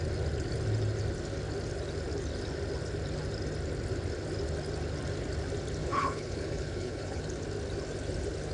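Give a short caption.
Steady trickle of running water over a low, steady hum, with a few faint short chirps.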